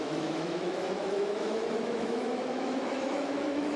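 Kyiv metro train pulling out of the station, its traction motors giving a whine that rises steadily in pitch as it gathers speed, over the rumble of the wheels.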